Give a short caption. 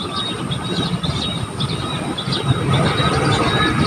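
Outdoor background noise.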